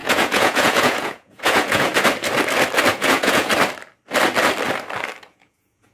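Dry fried seblak crackers rattling and crackling against the walls of a lidded plastic tub as it is shaken in three bouts, coating them evenly with the dry seasoning. The shaking stops a little past halfway through.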